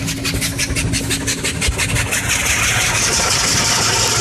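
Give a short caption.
Automatic car wash heard from inside the car.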